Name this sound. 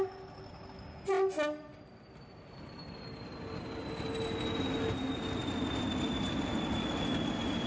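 diesel locomotive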